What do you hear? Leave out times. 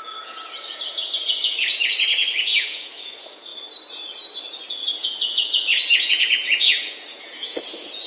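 Birds chirping.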